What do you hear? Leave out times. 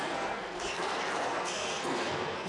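Squash rally: the ball struck by the rackets and hitting the walls in a quick series of sharp thuds, with short high squeaks from the players' shoes on the wooden court floor.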